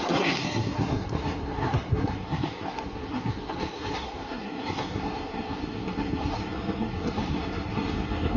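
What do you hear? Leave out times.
Freight train hauled by an EF510 electric locomotive passing at speed.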